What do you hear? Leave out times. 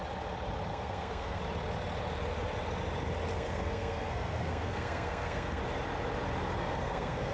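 SU4210 diesel locomotive's engine running and growing steadily louder as it pulls away with a passenger train.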